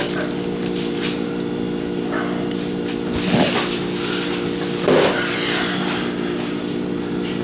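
Plastic mailer bag and cardboard box being handled during an unboxing, with faint rustles and one short thump about five seconds in, the loudest sound. A steady low hum runs underneath.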